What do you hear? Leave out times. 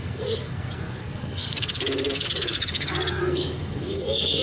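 Birds calling: low, repeated cooing calls of doves with higher chirps of small birds above them.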